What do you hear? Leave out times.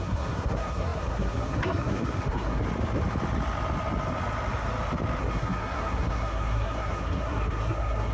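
John Deere 280 skid steer's 4.5-litre four-cylinder Powertech diesel running steadily as the loader drives and raises and lowers its bucket.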